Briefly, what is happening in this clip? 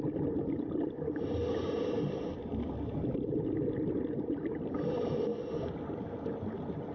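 Underwater recording.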